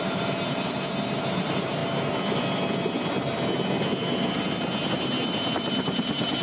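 Turbine helicopter in flight heard from inside the cockpit: a steady engine and rotor noise with a constant high-pitched turbine whine over it.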